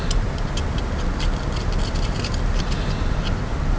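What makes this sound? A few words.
soldering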